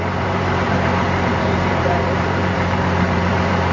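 A boat motor idling with a steady low hum, under an even hiss.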